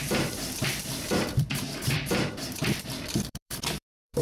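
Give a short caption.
Food sizzling in a frying pan.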